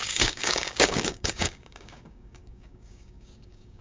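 Foil trading-card pack wrapper crinkling and tearing as it is pulled open by hand, loud for about the first second and a half. After that it drops to near quiet with only a few faint ticks.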